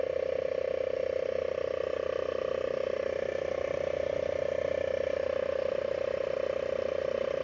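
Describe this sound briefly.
Toyota Accessories 12-volt portable tyre inflator running steadily as it pumps up a car tyre: a constant mechanical hum with a fainter whine above it.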